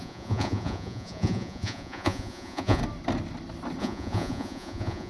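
Terberg OmniDe bin lift on a Dennis Elite 6 refuse truck hooking on, raising and tipping two wheelie bins: a run of knocks and bangs over the steady hum of the truck's engine and hydraulics.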